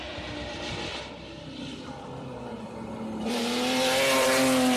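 A rally car's engine running hard, heard at a distance at first. About three seconds in it gets much louder as the car passes close by, and its engine pitch holds high, then drops near the end.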